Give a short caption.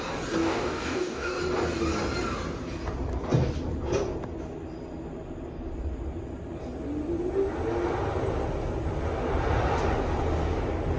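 Schindler 5500 elevator car travelling down.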